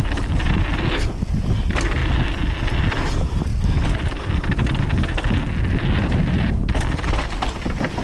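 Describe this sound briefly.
Wind buffeting the action-camera microphone at speed, over the rumble of downhill mountain-bike tyres on a dirt trail and the rattle and clatter of the bike over bumps.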